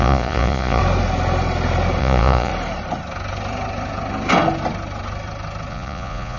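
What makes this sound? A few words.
backhoe loader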